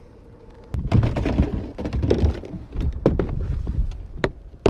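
Wind buffeting the microphone in a low rumble from about half a second in, with several sharp knocks and thunks.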